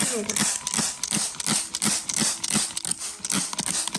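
Hand trigger spray bottle pumped rapidly, about four to five quick squeezes a second, each a short hiss of mist with a click of the trigger, as water is misted lightly over propagating succulent leaf cuttings.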